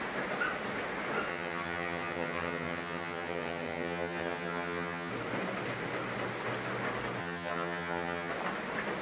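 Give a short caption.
Steady tropical rain falling on leaves and muddy ground, an even unbroken hiss.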